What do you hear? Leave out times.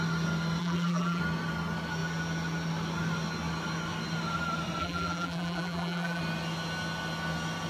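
LG Hom-Bot Square robot vacuum running steadily on carpet: a low hum with a thin whine above it that wavers slightly in pitch.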